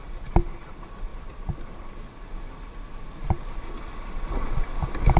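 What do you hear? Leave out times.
Swollen river rapids rushing steadily around an inflatable kayak, with irregular knocks and splashes of waves and paddle against the boat.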